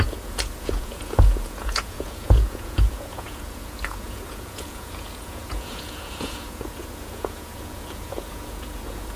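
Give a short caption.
Close-miked chewing of braised pork spare ribs eaten by hand, with many small wet clicks and smacks.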